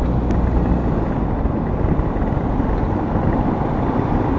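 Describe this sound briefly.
Steady low rumble of wind and the motorcycle running at road speed, heard through a microphone inside a Vemar Sharki modular helmet with the visor down.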